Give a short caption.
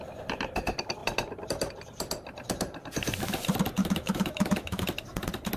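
A stud-welder dent puller and slide hammer pulling dents in a car's steel rear quarter panel: a fast, irregular run of sharp clicks and metal knocks.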